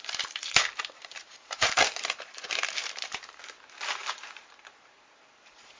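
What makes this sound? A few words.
foil wrapper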